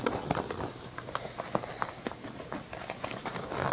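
A folded paper pamphlet being opened out and handled, with soft, irregular crinkling and rustling.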